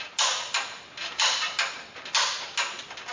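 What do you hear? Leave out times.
Hand-lever ratcheting tube bender clicking as its handle is worked to bend half-inch steel conduit.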